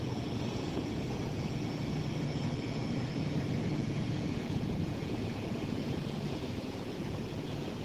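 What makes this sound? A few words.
ship machinery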